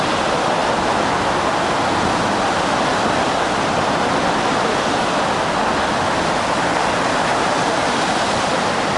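Tsunami surge flooding a harbour: a steady rushing of turbulent seawater, with no let-up.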